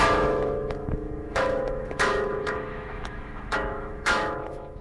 Bach Felippe de Roda Bridge, Barcelona
Barcelona, Spain